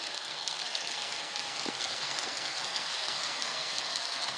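O gauge three-rail model trains running on their track: a steady rumble of wheels and motors, with a few faint clicks.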